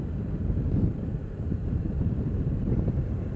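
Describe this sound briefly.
Heavy, gusty wind rumble on a helmet microphone whose foam windsock has partly come off, over motorcycle riding noise.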